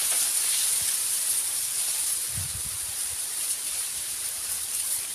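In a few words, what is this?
ambient noise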